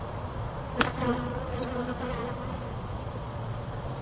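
Honeybees buzzing around an open hive, one passing close so that its wavering wingbeat drone stands out for about a second and a half. A single sharp knock about a second in is the loudest sound.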